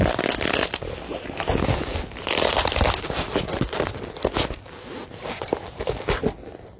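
Packaging being torn and crinkled by hand as a stubborn box is worked open. It comes as bursts of ripping and rustling, loudest in the first half, then thins to scattered crackles and clicks.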